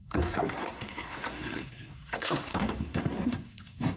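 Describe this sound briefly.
Irregular rustling and crackling, with several loud sharp cracks scattered through it.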